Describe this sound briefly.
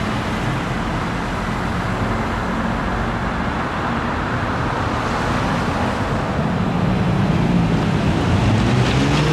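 Road traffic noise fading in and growing steadily louder.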